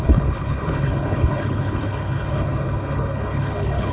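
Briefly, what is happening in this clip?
Steady low mechanical hum.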